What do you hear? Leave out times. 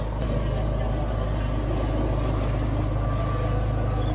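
A loud, steady low rumble like a running engine.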